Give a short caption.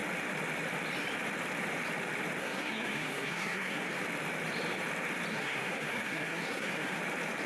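Birds chirping over a steady rushing noise, like outdoor ambience.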